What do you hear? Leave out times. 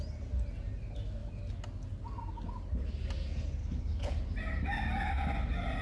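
Birds calling in the background: a string of short repeated calls.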